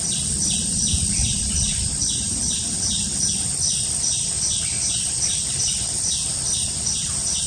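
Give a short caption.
Forest insects calling: a steady high-pitched drone with a fast, regular pulsing chirp under it, over a low rumble of wind or handling noise.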